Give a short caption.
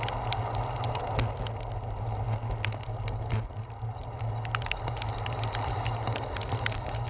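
Rain ticking and pattering on a handlebar-mounted GoPro Hero 4's waterproof housing, many small clicks throughout. Under it runs a steady muffled rumble of a bicycle rolling through the wet.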